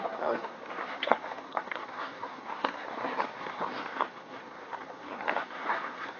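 Nylon backpack being handled: fabric rustling with irregular small clicks and taps from its zipper pulls and buckles as a pocket is opened.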